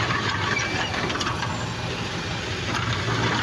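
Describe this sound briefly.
Heavy diesel earthmoving machine's engine running under changing load.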